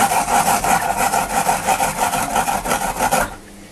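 A garlic clove rubbed quickly back and forth over a hand grater's plastic grating plate: a rhythmic rasping that stops about three and a half seconds in.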